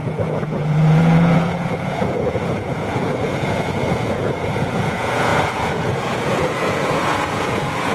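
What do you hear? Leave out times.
A heavy dump truck's diesel engine working as the truck drives over rough dirt. It cuts off abruptly to a steady drone of several crawler bulldozer engines running together.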